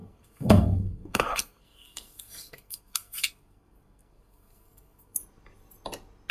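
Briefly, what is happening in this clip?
Irregular clicks, knocks and light clatter of small objects.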